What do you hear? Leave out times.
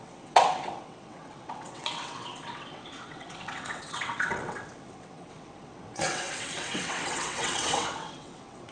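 Water poured from a cup and jug into a steel cooking pot, splashing in two pours.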